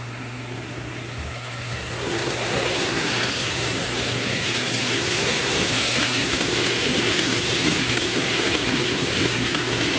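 Kato N scale train, led by its FEF-3 steam locomotive, rolling by on model track: a steady rolling rattle of small wheels on rails. It grows louder about two seconds in as the cars pass close, over a steady low hum.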